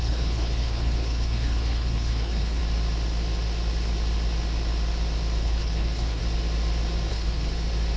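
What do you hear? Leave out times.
Cessna 172 Skyhawk's piston engine and propeller droning steadily as heard inside the cabin on final approach.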